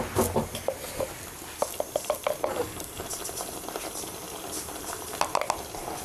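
Thick cream-based masala gravy simmering and sizzling in a pan over high flame, with scattered short bubbling pops. Two sharper clicks come near the end.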